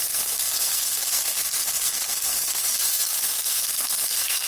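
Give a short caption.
Slabs of firm tofu sizzling in hot oil in a nonstick frying pan.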